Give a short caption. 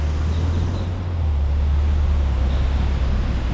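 Car driving on a wet road in the rain.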